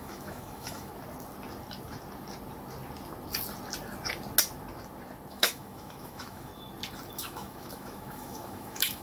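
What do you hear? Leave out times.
Hand-eating of cassava fufu with slimy okra stew.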